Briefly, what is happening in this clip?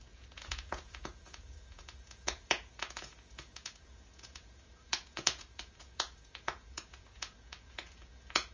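Cotton reacting with manganese heptoxide, giving irregular sharp pops and crackles.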